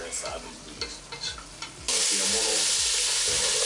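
Wooden spatula stirring and scraping beef and sliced onions frying in oil in a pot, with soft sizzling and light clicks of the spatula on the pot. About halfway the sizzle jumps suddenly to a loud, steady hiss.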